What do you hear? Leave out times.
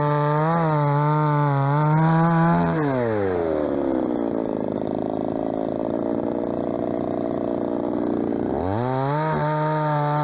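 Cheap 45 cc two-stroke chainsaw (MTX 4540) with a full-chisel chain cutting through a birch log at full throttle, its pitch dipping and recovering as the chain loads in the wood.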